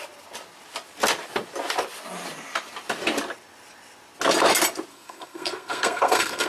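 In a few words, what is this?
hand tools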